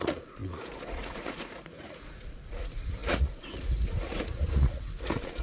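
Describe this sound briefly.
Knocks and scrapes of a 1/10-scale RC rock crawler's tyres and chassis on rock as it creeps down a steep crevice.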